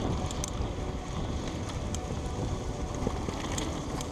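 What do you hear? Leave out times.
Wind buffeting the microphone of a rider-mounted action camera as a mountain bike rolls along a dirt road. Tyres crunch on the loose surface, with scattered clicks and rattles from the bike over bumps.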